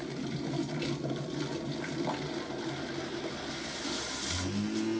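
High-power American-made countertop blender running at full speed, puréeing cucumber, onion and garlic with vinegar and olive oil into a dressing: a loud steady motor hum under a churning, rushing liquid sound. About four and a half seconds in, the motor note shifts lower as the blender begins to wind down.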